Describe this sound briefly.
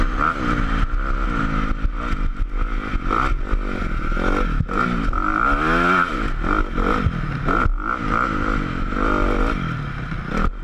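Honda CRF motocross bike's single-cylinder four-stroke engine being ridden hard on a dirt track.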